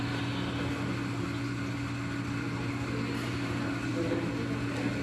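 Steady low electrical hum with an even background hiss: motor-driven equipment, such as an aquarium pump or the building's air handling, running without change.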